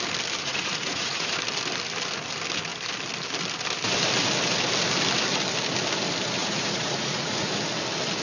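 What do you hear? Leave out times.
Sleet and hail pelting the roof and windshield of a moving car, heard from inside as a dense, steady patter over the car's road noise.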